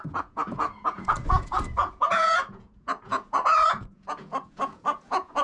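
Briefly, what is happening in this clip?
Chickens in a coop clucking and cackling.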